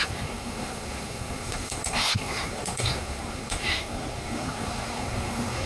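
A handful of sharp clicks from a computer mouse and keyboard, bunched together about two to four seconds in, over a faint steady hum.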